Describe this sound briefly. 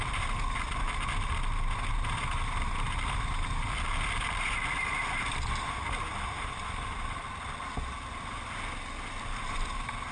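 Yamaha XT660Z Ténéré's single-cylinder engine running steadily as the motorcycle is ridden on a gravel road, heard over a low rumble of road and wind.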